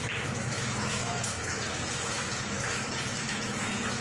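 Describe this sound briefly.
Steady rain falling: an even hiss with scattered sharp drips and drops striking close by.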